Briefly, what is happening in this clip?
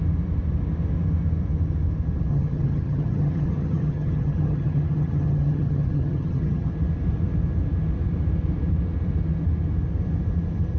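Steady cabin noise of an Airbus A319 climbing after takeoff, heard inside the cabin by the wing: a loud, even low rumble of engines and airflow with faint steady whining tones over it.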